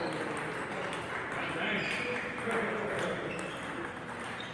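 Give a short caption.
Table tennis balls ticking off tables and paddles in rallies, coming in runs of quick hits, over background voices of other players.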